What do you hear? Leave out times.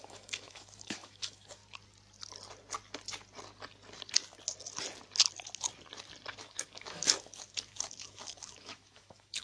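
Close-miked eating by hand of fried fish, rice and vegetables: a steady run of crunches, bites and wet chewing clicks, over a constant low hum.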